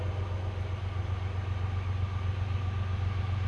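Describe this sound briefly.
Approaching CSX diesel freight locomotive sounding its multi-note air horn in long blasts.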